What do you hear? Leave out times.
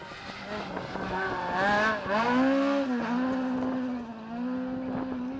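Suzuki rally car's engine at full revs as it passes close by through a corner and pulls away.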